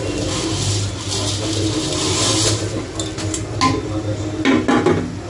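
A metal plate clanks against the rim of a cooking pot three times in the second half: once, then twice in quick succession. Before that, a steady hiss of boiling masala water as vermicelli is poured in.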